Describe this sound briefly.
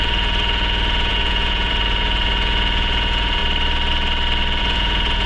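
Domestic sewing machine top-stitching along a folded fabric strap.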